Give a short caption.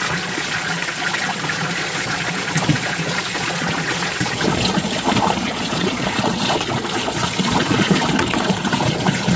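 Water running in a steady trickling pour.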